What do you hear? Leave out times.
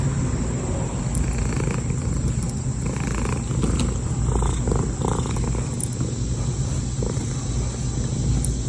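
Domestic cat purring steadily while being stroked, close to the microphone.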